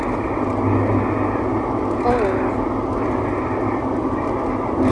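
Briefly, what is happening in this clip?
Steady road and engine noise inside a car's cabin driving at a constant speed.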